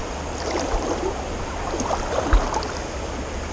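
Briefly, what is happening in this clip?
Shallow river water running and gurgling close by.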